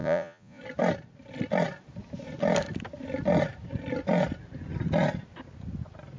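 Leopard giving its sawing territorial call: a series of about seven grunts, roughly one every 0.8 seconds, trailing off near the end.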